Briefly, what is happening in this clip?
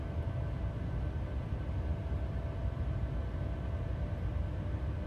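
Steady cockpit noise of a Bombardier Challenger 350 twin-turbofan business jet descending on approach: a continuous low rumble of airflow and engines, with faint steady tones above it.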